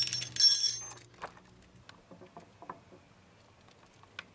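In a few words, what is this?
wrench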